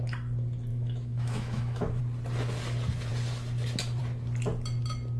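Scattered clinks and taps of cutlery and dishware against a plate, the sharpest about four seconds in, with a short rustle in the middle, over a steady low hum.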